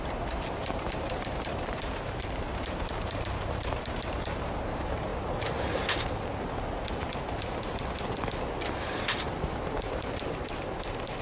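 Typewriter keys clacking in quick, irregular runs, with two longer, noisier strokes about five and a half and nine seconds in, over a steady low hiss and rumble.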